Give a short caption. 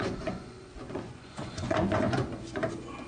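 Irregular metallic clicks, clacks and knocks of a red-handled hand press tool being fitted and squeezed around a fitting on copper water pipe, making a solderless joint.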